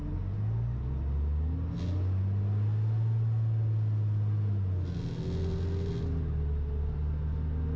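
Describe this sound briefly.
New Flyer D40LFR city bus's diesel engine and drivetrain heard from inside the cabin: a steady low drone with a few sharp rattles.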